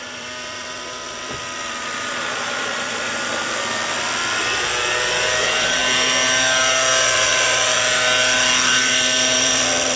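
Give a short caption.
Radio-controlled model helicopter flying close by: a whining rotor and motor drone over a rushing hiss.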